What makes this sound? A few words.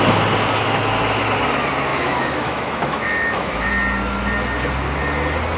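motor grader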